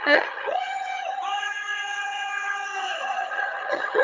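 High-pitched, drawn-out squeal of laughter: a few short bursts, then one long held note of about two and a half seconds, over faint audience laughter.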